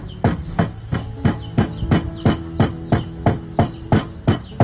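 Wooden pestle pounding in a mortar, steady dull thuds at about three strokes a second.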